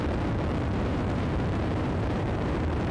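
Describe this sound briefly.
Triumph Tiger 1200 GT Pro's three-cylinder engine held at a near-constant high rev in sixth gear at about 200 km/h, its top speed. Heavy wind rush on the microphone drowns most of the engine, which shows as a thin steady hum with small dips in pitch.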